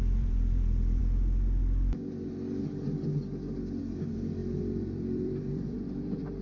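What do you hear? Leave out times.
JCB 8015 mini excavator's diesel engine running steadily under load as it digs soil with its boom and bucket, its note rising and falling slightly with the work.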